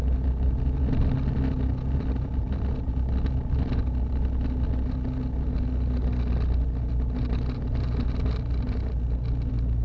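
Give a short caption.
Yamaha Rhino 700 FI side-by-side's single-cylinder engine running steadily at low speed as it wades through a deep river ford.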